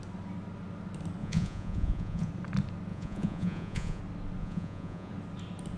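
A handful of faint, scattered clicks of a computer keyboard and mouse being used, over a low steady hum.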